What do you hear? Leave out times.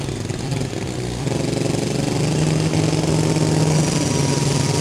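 VW Gol drag car launching and accelerating hard down the strip: the engine note climbs again and again as it shifts up through the gears.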